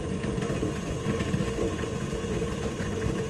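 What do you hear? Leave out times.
Electric stand mixer running steadily, its paddle beater creaming butter and sugar in a stainless steel bowl.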